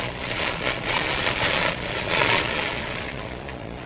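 Tissue paper rustling and crinkling as a small ornament is unwrapped from it, in several rustling bursts that fade out after about three seconds.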